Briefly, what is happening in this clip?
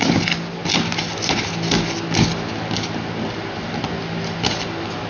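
Polymer Vietnamese banknotes crinkling and crackling as they are picked up off a bamboo mat and gathered into a stack.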